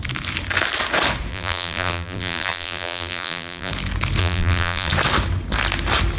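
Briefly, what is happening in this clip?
Stretchy slime packed with foam beads (a 'popcorn crunch' slime) being stretched, squeezed and pressed by hand, giving dense, irregular crackling and crunching from the beads.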